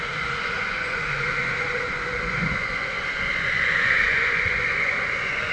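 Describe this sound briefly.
Steady background noise of a large indoor karting hall, with a few faint knocks.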